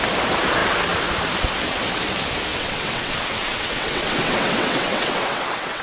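Steady rush of a waterfall spilling over mossy tufa rock, fading slowly away over the last few seconds.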